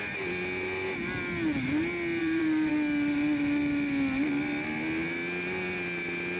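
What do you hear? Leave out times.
Spire GT3 race car's engine heard from the cockpit at racing speed, its pitch climbing and falling through the gears with several sharp dips, over a steady high whine.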